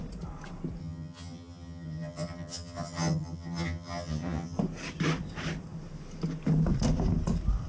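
Pliers clicking, scraping and slipping on the stuck relief valve of a Weil-McLain CGi boiler as it is worked to turn it out: irregular metal clicks and knocks, with a louder stretch of knocking near the end.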